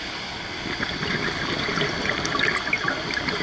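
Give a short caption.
Scuba regulator breathing heard underwater.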